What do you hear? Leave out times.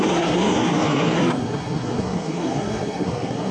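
Bombardier Global 5000 business jet's two rear-mounted Rolls-Royce BR710 turbofans running at taxi power: a steady jet roar with a faint whine.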